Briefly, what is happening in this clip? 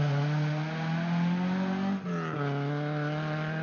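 Rally cars at full throttle. A Mitsubishi Lancer Evolution's turbocharged four-cylinder revs up steadily as it accelerates out of a corner.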